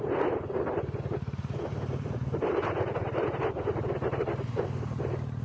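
Motorcycle engine running steadily at cruising speed, its firing pulses a low even drone, with wind gusting over the microphone.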